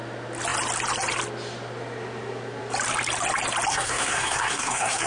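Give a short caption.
Bathroom faucet running, the water splashing over soapy hands and into the basin.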